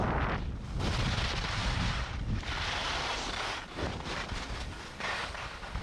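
Wind buffeting the microphone of a skier's point-of-view camera at speed, with the hiss and scrape of ski edges on packed snow swelling and fading with each turn as the skier slows.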